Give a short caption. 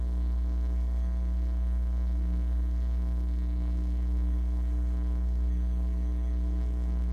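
Steady low mains hum in the sound system, unchanging, with nothing else heard.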